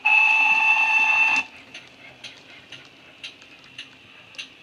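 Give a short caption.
Steam locomotive sound from the DCC sound decoder of a Hornby GWR King class model, played through small speakers in the tender.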